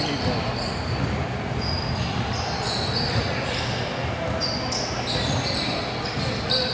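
Basketball dribbled on a hardwood gym floor, with sneakers squeaking in short high chirps and the voices of players and spectators echoing in the large hall.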